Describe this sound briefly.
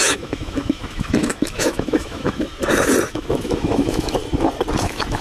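Close-up eating sounds.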